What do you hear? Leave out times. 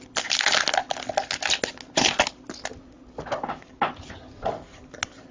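Foil wrapper of a trading card pack crinkling and tearing as it is ripped open.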